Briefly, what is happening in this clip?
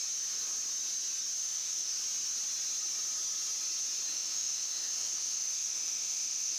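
CNC plasma torch cutting steel plate.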